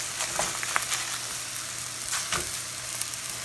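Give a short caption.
Tilapia fillets frying in butter in a skillet.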